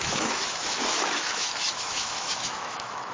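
Irregular rustles and light knocks of a cardboard shipping carton and its styrofoam packing strips being handled as the box is opened.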